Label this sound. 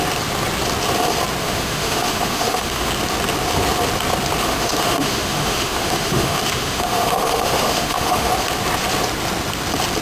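hermit crab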